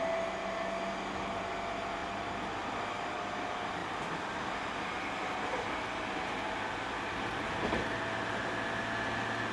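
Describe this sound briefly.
Inside a JR 209-500 series electric train running along the line: a steady rumble of wheels and car running noise with a faint high whine held throughout.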